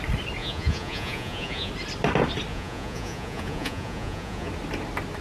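A sharp hard clack about two seconds in, followed at once by a lighter knock, from handling the opened Kärcher AD 4 ash vacuum's motor head and container. Faint bird chirps are heard in the background.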